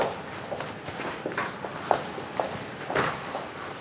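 Footsteps of a person walking at an even pace, about two steps a second, fairly quiet.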